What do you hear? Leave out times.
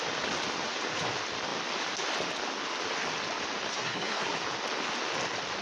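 Heavy rain falling on a flooded street, splashing into standing and running floodwater as a steady, even hiss.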